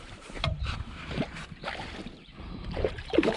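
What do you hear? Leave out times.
Hooked smallmouth bass splashing and thrashing at the surface as it is played and reeled toward the boat, with irregular splashes, knocks and handling noises.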